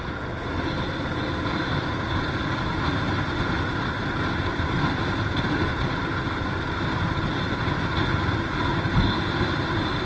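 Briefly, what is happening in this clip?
Harley-Davidson FXLRS motorcycle under way, engine running under steady wind and road noise.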